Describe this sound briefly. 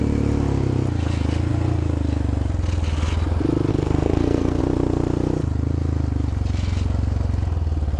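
Yamaha Raptor 700 ATV's single-cylinder four-stroke engine running at trail speed, its pitch rising and falling as the throttle opens and closes.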